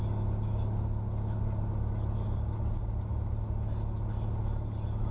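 Car engine and road noise heard from inside the cabin while cruising at a steady speed: an even low drone that does not rise or fall.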